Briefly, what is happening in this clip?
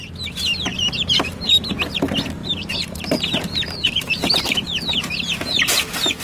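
A brood of newborn Pekin ducklings peeping constantly, many short high calls overlapping.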